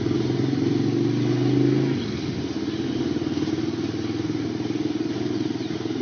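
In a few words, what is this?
engine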